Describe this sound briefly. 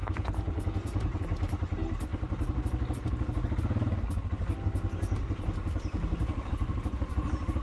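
Small motorcycle engine running steadily while riding over a rough, rocky dirt track, with frequent clicks and knocks from the bike jolting over loose stones.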